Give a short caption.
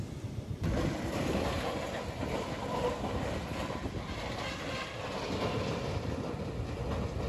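Motorcycle riding: the engine running under loud wind and road rumble with some clatter.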